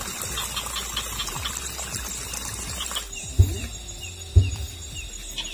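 Steady, high-pitched chorus of night insects, which thins out about halfway through, with two dull knocks a second apart soon after.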